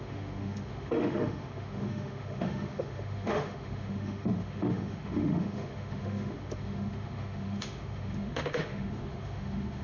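Handling noises while arranging flower stems on a worktable: a series of knocks and clacks, the loudest about half a second in, over a steady low hum.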